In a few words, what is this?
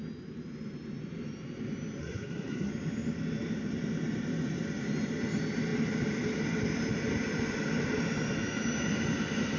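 jet turbine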